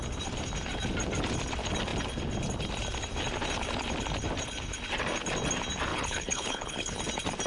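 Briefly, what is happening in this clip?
Gravel bike rolling fast down a rocky dirt singletrack: tyres crunching over dirt and stones, with a continuous rattle and clatter of knocks from the bike jolting over the rough ground.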